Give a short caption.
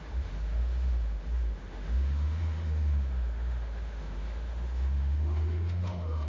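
Outdoor phone recording: a steady low rumble throughout.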